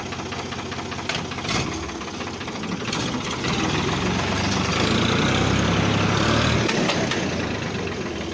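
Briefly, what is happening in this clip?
Ford 3055 tractor's diesel engine running while its unsynchronised gearbox is shifted, the engine speed rising and falling as the revs are matched for each gear change.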